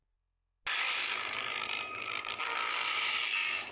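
Loudspeaker of a home-built transistor FM radio putting out a loud, noisy hiss with crackle. It starts suddenly about a second in, wavers twice in the middle and cuts off just before the end.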